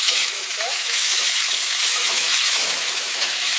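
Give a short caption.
Sliced green chillies, shallots and garlic sizzling in oil in an aluminium wok, stir-fried with a spatula that scrapes and knocks against the pan.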